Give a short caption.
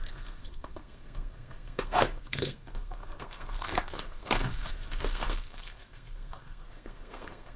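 Crinkling and tearing of packaging as a Panini trading-card box is handled and torn open by hand.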